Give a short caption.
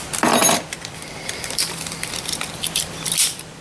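Small parts being handled.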